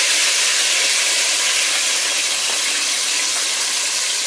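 Blended onion, garlic, tomato and pepper purée sizzling as it hits hot oil in a pot: a loud, even hiss that slowly fades.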